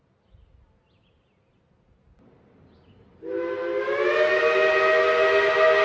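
Shay steam locomotive's chime whistle blowing one long chord of several tones. A rush of steam comes first, then the chord sounds about three seconds in, sliding up in pitch as it opens and then holding steady.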